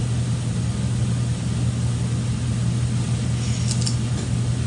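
Steady low room hum, like a ventilation or equipment fan, with a faint brief scratching of a pen writing on paper about three and a half seconds in.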